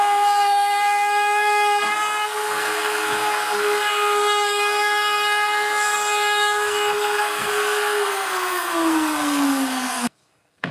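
Spindle motor of a homemade gantry router running with a steady high whine while its bit mills a groove in a melamine-faced MDF table saw insert, with a hiss of cutting. About seven and a half seconds in, the whine drops in pitch as the spindle slows. It cuts off abruptly, followed by a short faint knock.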